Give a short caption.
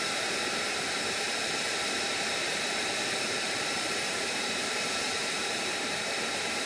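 F-35's Pratt & Whitney F135 turbofan idling on the ground: a steady loud rush with a high-pitched whine made of several steady tones.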